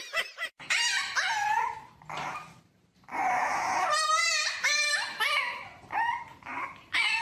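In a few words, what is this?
dog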